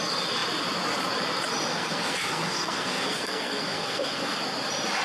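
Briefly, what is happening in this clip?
Insects droning steadily in one high, even tone, with a handful of short sharp clicks scattered over it.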